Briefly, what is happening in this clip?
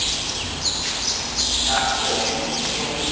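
Indistinct background chatter of many voices in a large hall, over a steady low hum.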